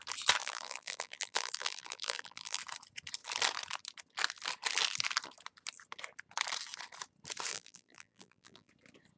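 Foil wrapper of a trading-card booster pack being torn open and crinkled by hand: a dense run of crackling and crinkling that thins out about seven and a half seconds in.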